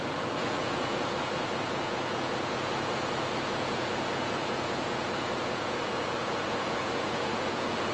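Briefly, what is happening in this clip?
Loud, steady drone of large diesel generator engines running in an engine room, with a dense stack of steady engine tones over a roaring haze.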